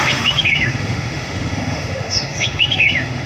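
Caged red-whiskered bulbuls (chào mào) calling in two quick bursts of short, sliding chirps, about half a second in and again about two and a half seconds in. The birds are hung near each other to test their fighting spirit, and the calling is their display.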